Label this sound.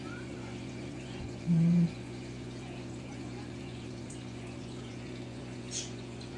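air pump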